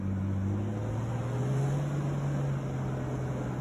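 Bus diesel engine labouring under load as its rear wheel spins in deep clay mud, the engine note rising a little about halfway through and then easing. The bus is losing traction, crawling uphill with a tyre chain lost on one side.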